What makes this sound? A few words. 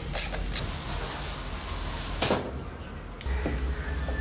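ratchet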